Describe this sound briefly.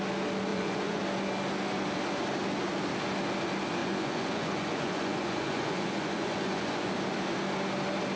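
HDPE pipe extrusion line running: a loud, steady machine drone with a low hum from its motors and pumps.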